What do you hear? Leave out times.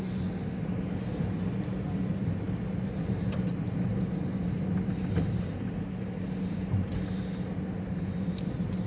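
A car driving at low speed, heard from inside the cabin: a steady engine hum with tyre and road noise, and a few light clicks.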